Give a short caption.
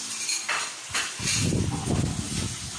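Dishes and utensils clinking and clattering as they are washed by hand in a kitchen sink.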